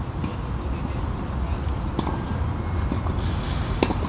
Sound from tennis court - binaural recordind
Łódź, Poland, 1 August 2017